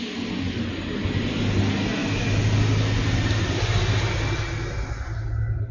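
A motor vehicle passing by: a rushing engine-and-tyre sound that builds, peaks about halfway through, then fades away.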